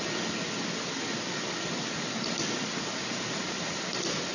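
Computer mouse button clicks, two quick pairs about two and a half and four seconds in, over faint room hiss.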